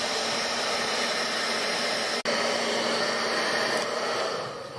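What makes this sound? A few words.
electric blower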